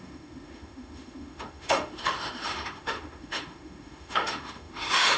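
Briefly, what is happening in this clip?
Off-camera kitchen handling noises.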